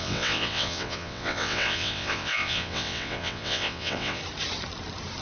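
Photocards being handled and pushed into tight plastic binder sleeves: a run of short plastic rustles and small clicks, with one sharper click about two and a half seconds in.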